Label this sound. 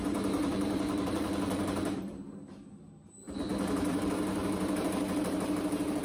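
power hammer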